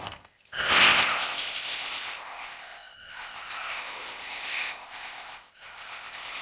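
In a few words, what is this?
RC toy car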